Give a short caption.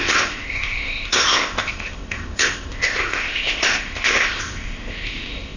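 Toy fruit and vegetable pieces clattering as they are picked up and dropped into a plastic basket, a run of irregular clacks and knocks.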